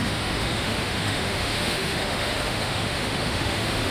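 Steady hiss and rumble of heavy traffic on a rain-soaked road: tyres swishing on wet asphalt under the engines of cars, buses and auto-rickshaws.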